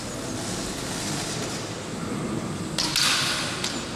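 Two sharp clacks of bamboo kendo shinai striking each other about three seconds in, ringing briefly in a large hall, over the hall's low background noise.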